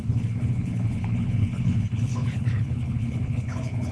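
A steady low hum of background room noise.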